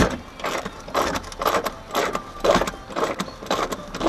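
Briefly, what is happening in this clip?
Metal spanner working a 10 mm bolt.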